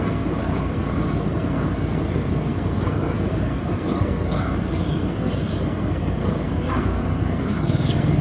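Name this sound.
outdoor ambience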